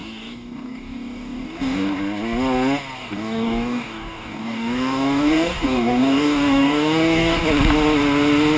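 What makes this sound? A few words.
motorcycle engine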